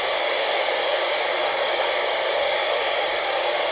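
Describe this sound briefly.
Steady FM static hiss from a handheld radio's speaker tuned to 29.6 MHz, heard between transmissions with no station on the channel.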